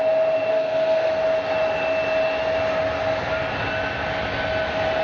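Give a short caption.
Jet airliner engines running with a steady whine over a rushing noise.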